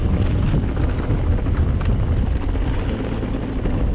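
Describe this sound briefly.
Mountain bike riding fast down a rough, chunky dirt trail: steady wind rush on the microphone over tyre noise, with frequent short rattles and knocks from the bike over rocks and roots.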